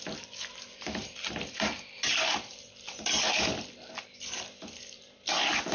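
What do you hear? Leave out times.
Steel ladle mixing curd into cooked rice in a steel kadai.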